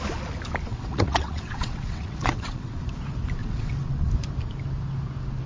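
Irregular sharp clicks and knocks from a spinning rod and reel being handled in a plastic kayak, mostly in the first half, over a steady low rumble. A steady low hum comes in about three and a half seconds in.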